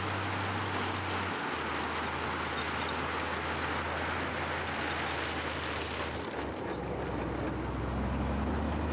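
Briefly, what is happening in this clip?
Komatsu D85E crawler bulldozer's diesel engine running under load as the dozer pushes crushed stone, with the rock grinding and scraping under the blade and tracks. The engine note dips and picks up again a few times.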